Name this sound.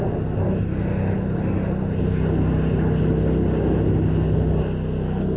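engine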